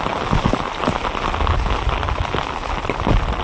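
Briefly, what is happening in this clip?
Steady pattering of rain with many irregular sharper drops and pops.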